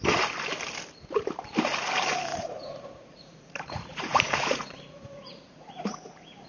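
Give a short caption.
Muddy water sloshing and splashing in irregular bursts as a wild boar struggles in a shallow pool.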